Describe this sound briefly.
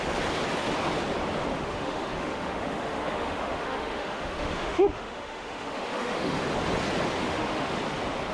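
Sea waves breaking and washing over shoreline rocks, a steady surf that swells and eases, with wind buffeting the microphone.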